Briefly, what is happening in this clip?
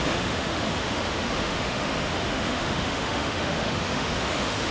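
Waterfall.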